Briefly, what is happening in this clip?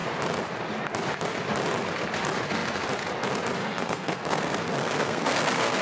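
Mascletà pyrotechnics exploding in a rapid, unbroken crackle of bangs, with ground firecrackers and aerial shells going off together.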